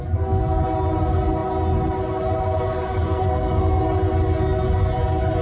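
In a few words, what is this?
train horn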